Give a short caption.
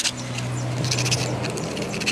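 Sandpaper rubbed quickly back and forth against a small metal piece, in four bursts of rapid scratchy strokes.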